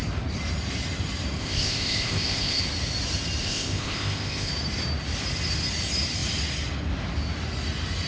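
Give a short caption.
Autorack freight cars rolling past, a steady low rumble of steel wheels on rail.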